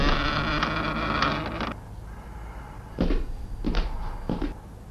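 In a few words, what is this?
footsteps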